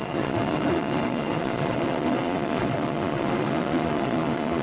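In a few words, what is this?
departure bell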